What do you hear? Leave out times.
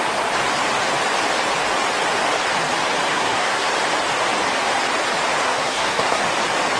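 Steady rush of a shallow stream's water running over its bed.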